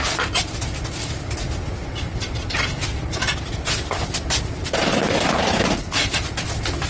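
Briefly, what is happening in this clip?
Floor-tiling work noises.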